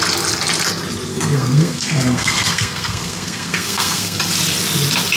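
Trout fillets frying in foaming butter in a stainless steel pan, a steady sizzle with a few light clicks and taps as the fillets are laid in.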